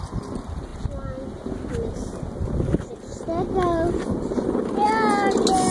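Small plastic wheels of a child's three-wheeled kick scooter rolling and rattling over rough asphalt, with a toddler's short, high vocal sounds about half a second in, around three and a half seconds in and near the end. Wind is on the microphone.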